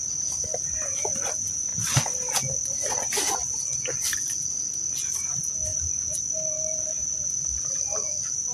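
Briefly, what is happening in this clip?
A steady high-pitched insect drone, with scattered soft clicks and rustles of a backpack being handled.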